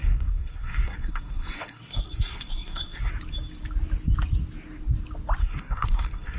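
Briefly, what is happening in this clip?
Small lake waves lapping and splashing against shoreline rocks in irregular surges, with birds chirping over them.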